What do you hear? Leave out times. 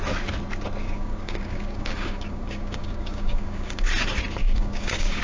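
A book being handled and its pages turned: soft papery rustles and small clicks.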